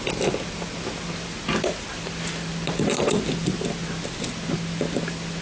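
Light metallic clicks and taps as the steel camshafts of a DM13-1 model engine kit are seated onto its small metal cylinder head. There is one sharp click about one and a half seconds in, a cluster of clicks around three seconds, and a few faint ticks near the end, over a faint steady hum.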